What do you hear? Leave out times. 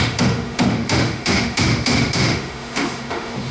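Hammer tapping a thin wooden spiling batten onto the frames of a carvel-planked boat under construction.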